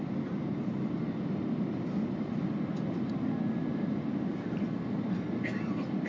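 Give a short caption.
Steady airliner cabin noise heard from a window seat: the low, even roar of the jet engines and airflow during the descent to land.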